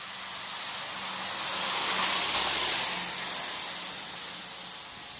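A car passing by on a wet road: tyre hiss and engine noise swell to a peak about two and a half seconds in, then fade away. A steady low hum runs underneath.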